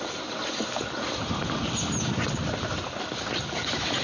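Outdoor street ambience while walking: soft footsteps on pavement, a few short high bird chirps about two seconds in, over a low rumble that grows louder through the second half.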